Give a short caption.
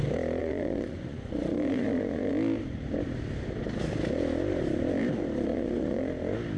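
KTM 350 EXC-F's single-cylinder four-stroke engine, heard from the rider's helmet, revving up and down over and over as the throttle is opened and shut on a dirt enduro course.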